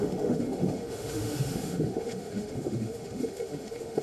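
Scuba diver's exhaled bubbles underwater over a steady underwater noise. A burst of bubbling starts about a second in and lasts about a second.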